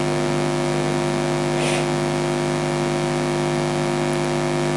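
Steady electrical hum with a background hiss, holding one even level throughout, with a faint brief noise about two seconds in.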